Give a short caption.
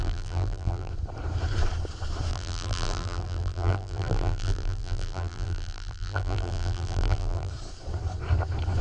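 Wind buffeting a GoPro microphone during a fast ski descent, under the hiss and scrape of Black Crows skis running over firm snow, rising and falling with the turns.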